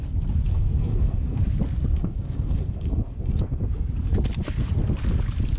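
Wind buffeting the camera's microphone out on open water, a heavy, rumbling noise throughout, with a scatter of sharp knocks and clicks in the second half; the sound cuts off abruptly just before the end.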